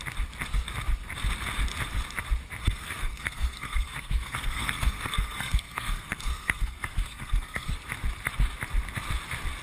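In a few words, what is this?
footsteps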